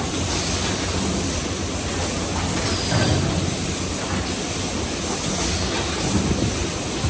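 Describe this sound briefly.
Corrugated paper cupcake-mould forming machine running: a steady mechanical clatter.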